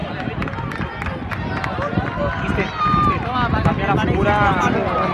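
Many overlapping voices calling and shouting at a youth football match, several of them high-pitched, none clear enough to make out as words.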